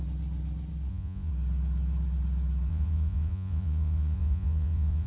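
1972 Mercedes 350 SL's fuel-injected 3.5-litre V8 idling steadily at a warm idle of about 600 rpm. It gets louder about a second in and then holds even. Its D-Jetronic mixture is set rich, reading almost 6% CO at idle.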